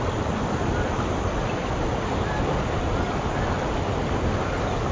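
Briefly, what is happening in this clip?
Steady rushing of a river flowing over rocky shoals, an even noise without breaks.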